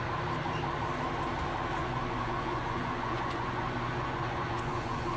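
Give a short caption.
Steady engine drone heard from inside a vehicle rolling off a car ferry.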